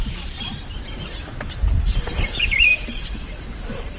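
Insects droning steadily at a high pitch, the drone breaking off now and then, with one short bird chirp a little past halfway and a low rumble underneath.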